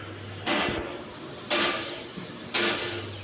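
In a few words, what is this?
knocking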